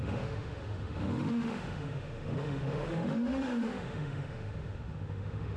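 A motorcycle engine idling, revved twice: the pitch rises and falls back, about one and a half and about three and a half seconds in.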